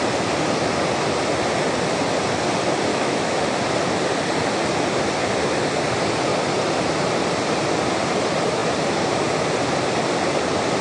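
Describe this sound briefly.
Water pouring over a low stepped concrete river weir into the pool below: a steady, even rush with no change in level.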